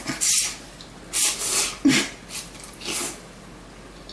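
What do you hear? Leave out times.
Instant ramen noodles being slurped off chopsticks: a series of short, airy slurps.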